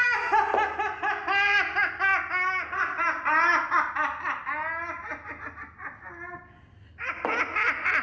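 A person laughing hard in rapid, high-pitched pulses. The laughter breaks off briefly about six and a half seconds in, then starts up again.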